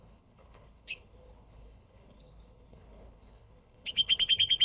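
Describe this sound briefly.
Male house finch singing.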